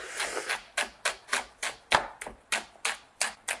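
Chef's knife slicing shallots on a wooden end-grain chopping board: even knife taps, about three or four a second.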